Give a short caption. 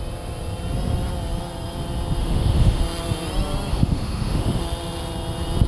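DJI Phantom 3 Standard quadcopter's four motors and propellers whining as it hovers and manoeuvres close by.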